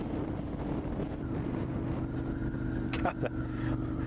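Motorcycle engine running steadily while riding, mixed with wind noise on a helmet-mounted microphone.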